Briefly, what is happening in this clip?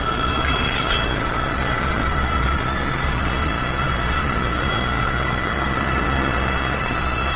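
Turbine tour helicopter heard from inside the cabin during take-off: a steady high turbine whine over a low rotor drone and loud engine and airflow noise.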